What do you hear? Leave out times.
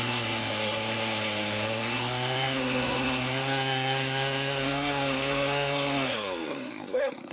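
Holzfforma G660 two-stroke chainsaw with a 36-inch bar running at full throttle while cutting through a log.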